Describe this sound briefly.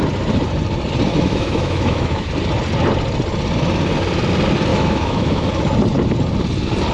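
Motorcycle running while being ridden, its engine noise steady throughout, with a few short knocks over it.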